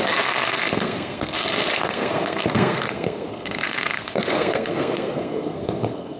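Aerial fireworks going off: an irregular string of sharp bangs with patches of crackling, the loudest bang about four and a half seconds in.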